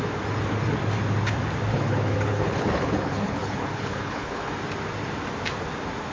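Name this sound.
car engine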